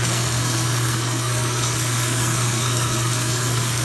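Bathroom tap left running into the sink, a steady rushing of water, with a steady low hum underneath.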